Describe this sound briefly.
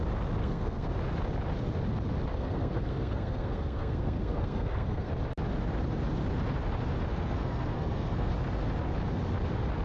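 Steady wind rush on the microphone at about 110 km/h, with the Piaggio Medley 125 scooter's single-cylinder engine held at full throttle underneath.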